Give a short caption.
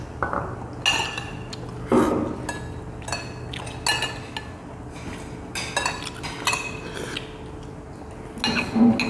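Metal spoons and chopsticks clinking against ceramic bowls and plates during a meal.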